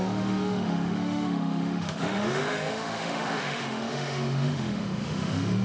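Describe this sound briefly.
Lifted mud truck's engine running hard at high revs as the truck charges through a mud bog.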